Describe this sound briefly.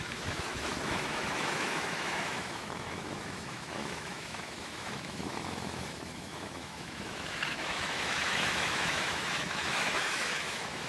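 Skis sliding over packed snow.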